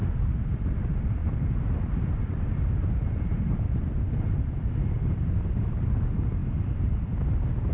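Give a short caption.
Steady low rumble of a car driving through a road tunnel: tyre and road noise mixed with wind buffeting the outside-mounted microphone.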